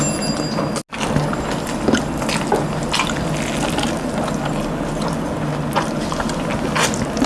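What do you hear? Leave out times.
Close-up eating sounds of people chewing mouthfuls of fried rice and chicken curry eaten by hand: faint wet chewing and smacking with scattered small clicks, over a steady low hum.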